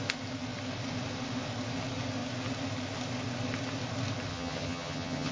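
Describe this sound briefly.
Chopped onion frying gently in a pan, a soft sizzle over a steady mechanical hum.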